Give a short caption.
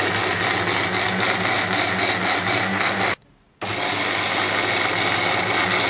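Electric countertop blender running steadily, blending boiled carrot with milk and sugar.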